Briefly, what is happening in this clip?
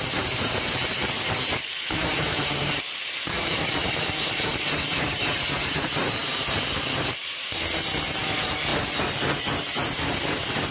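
Electric angle grinder with an abrasive disc grinding the paint off a steel flat bar down to bare metal. The grinding is loud and continuous with a few short breaks.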